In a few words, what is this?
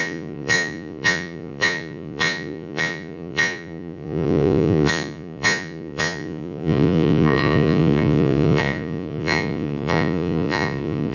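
hammer on anvil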